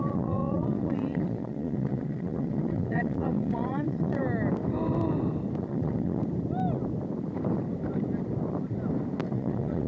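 Wind rumbling steadily on a phone microphone at the shoreline, with small waves washing onto the sand and indistinct voices in the background.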